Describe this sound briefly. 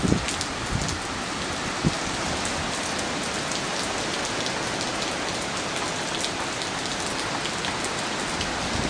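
Heavy rain from a hurricane's outer band falling steadily, with many sharp drop hits close by.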